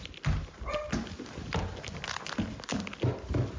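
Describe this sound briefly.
Footsteps and knocks of a handheld camera being carried in from outside across a wooden floor.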